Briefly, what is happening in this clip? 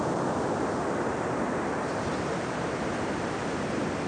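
Ocean surf breaking and washing up on a sandy beach.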